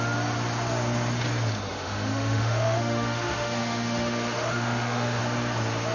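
Electric lawn mower running steadily as it is pushed over grass, with a steady motor hum; the sound dips briefly about two seconds in.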